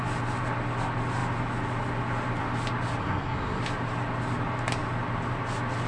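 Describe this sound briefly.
Steady low electrical hum over a constant background hiss.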